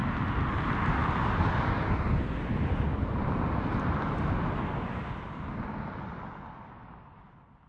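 Jet noise from a Qantas Airbus A380's four Rolls-Royce Trent 900 engines at climb power after takeoff: a deep rumble under a steady rush. It fades away over the last few seconds.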